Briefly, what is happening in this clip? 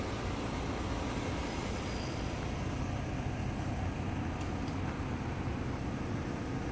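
Volvo B11 coach's diesel engine running at idle, a steady rumble.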